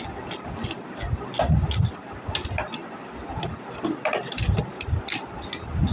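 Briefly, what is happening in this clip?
A screwdriver undoing the lamp-housing screws of an Epson EB-S02 LCD projector: irregular sharp clicks as the screws turn, with low knocks and bumps from the plastic housing being handled on the table.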